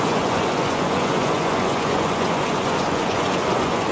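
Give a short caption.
Steady rain falling on wet ground and puddles: an even, unbroken hiss of drops.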